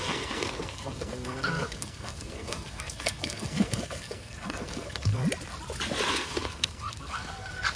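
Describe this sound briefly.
Geese honking: short calls now and then.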